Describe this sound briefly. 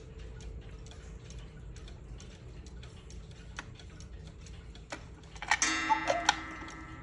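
August Schwer Black Forest cuckoo clock ticking steadily.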